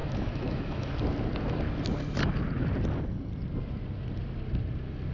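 Wind rushing over a helmet-mounted microphone on a moving Honda PCX scooter, with the scooter's single-cylinder engine and tyres on the wet road running underneath. The rush eases a little just past halfway.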